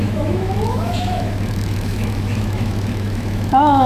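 A soft, wordless vocal sound gliding upward in pitch about half a second in, then a louder voice with a wavering pitch near the end, over a steady low hum.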